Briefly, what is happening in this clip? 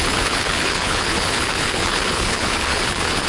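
Steady rain falling and splashing on wet paving and roofs.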